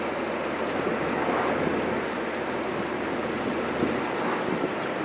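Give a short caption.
Steady rush of wind and tyre noise in an open-top convertible driving at road speed.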